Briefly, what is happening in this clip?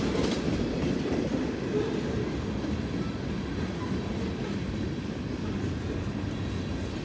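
Freight cars of a passing manifest train rolling by, with a steady rumble of steel wheels on the rails and rapid clicking over the rail joints.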